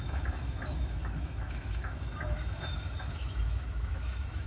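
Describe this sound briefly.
Train in the D13E-hauled consist rolling past, its wheels clicking over rail joints.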